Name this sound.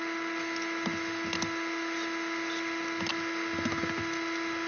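light fixture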